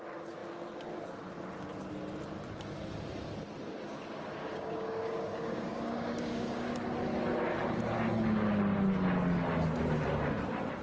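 Piston-engined propeller fighter flying past overhead. Its engine note grows louder as it closes in, and the pitch drops as it passes about nine seconds in.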